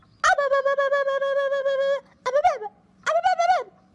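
A voice wailing: one long held cry with a quick pulsing tremble, then two shorter cries that fall in pitch at the end.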